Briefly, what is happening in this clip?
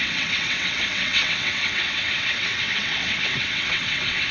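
Model diesel switcher locomotive with no sound decoder running slowly on the track, pulling cars: a steady faint motor whir and wheel noise.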